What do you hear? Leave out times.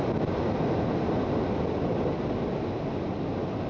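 Steady wind rush on the microphone of a Suzuki GSX650F motorcycle at road speed, with the bike's inline-four engine running underneath.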